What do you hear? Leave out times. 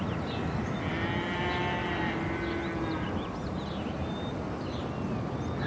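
Farm ambience.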